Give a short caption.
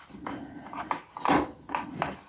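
Intermittent handling noises: scattered clicks, knocks and rustling as things are moved around an electric kettle.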